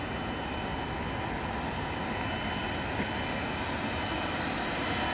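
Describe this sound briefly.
Jet engines of a twin-engine wide-body airliner running on the runway: a steady roar with a thin high whine, growing slowly louder.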